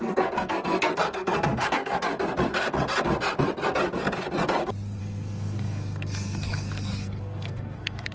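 Hand file rasping along the freshly cut edge of a van's sheet-steel roof, deburring the hole in quick back-and-forth strokes. About four and a half seconds in, the filing stops abruptly and a steady low hum takes over.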